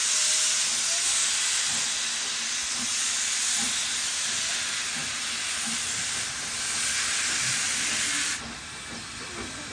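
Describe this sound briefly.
Steam locomotive hissing steam as it approaches.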